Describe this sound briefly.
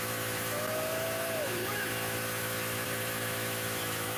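A Coleman CT100U mini bike's Predator 212 single-cylinder engine revving in a couple of surges.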